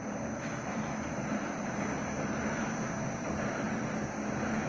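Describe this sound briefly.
Steady drone of workshop machinery: a low electric hum with a thin high whine above it, unchanging throughout.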